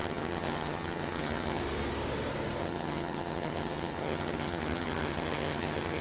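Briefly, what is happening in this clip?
Vehicle engine idling steadily close by: a continuous low drone with a constant hum.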